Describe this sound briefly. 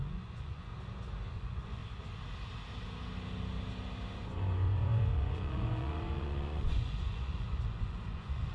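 Supercharged Ford Mustang GT's V8 running under way, its exhaust rising in pitch on two throttle pulls. Road and wind noise run underneath.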